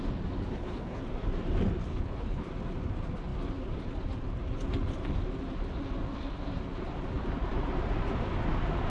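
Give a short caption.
Street traffic noise with a steady low rumble.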